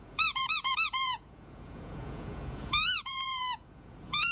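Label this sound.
squeak toy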